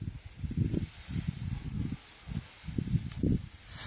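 Dry hay rustling and swishing as a pitchfork pulls it from a haystack, over irregular low buffeting of wind on the microphone.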